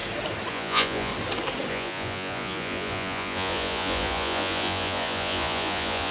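Steady rushing noise of a waste-oil-fired furnace melting aluminium, with one sharp metallic knock about a second in as the steel skimmer strikes the crucible. The rushing gets slightly louder about three and a half seconds in.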